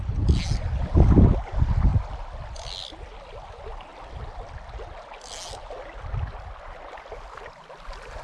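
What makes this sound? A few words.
wind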